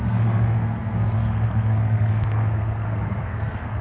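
A steady low hum, with faint short high chirps repeating about once a second.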